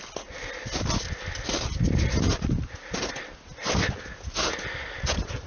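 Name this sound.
footsteps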